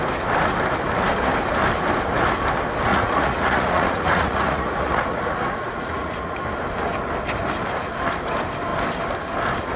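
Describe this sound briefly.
A bicycle rolling fast on a concrete track.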